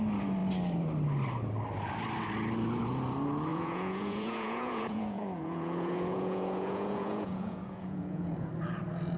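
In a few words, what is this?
rally car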